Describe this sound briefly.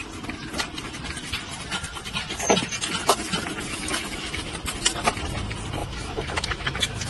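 Puppies suckling at their mother dog's teats: a run of soft sucking clicks.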